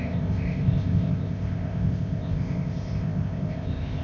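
Interior noise of a moving electric commuter train: a steady low rumble of wheels on rails, with a faint steady whine above it.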